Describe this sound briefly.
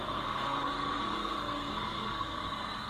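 Engine of a side-by-side utility vehicle running as it drives away, heard through a TV speaker.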